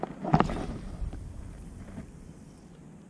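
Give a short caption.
Spinning rod cast out over open water.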